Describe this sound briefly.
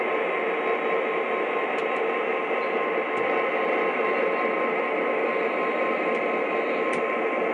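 Lionel O-gauge model train running past: a steady, even rushing noise from the locomotive's onboard diesel engine sound system, heard through its small speaker, together with the wheels rolling on the three-rail track.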